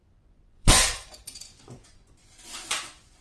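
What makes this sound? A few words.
air rifle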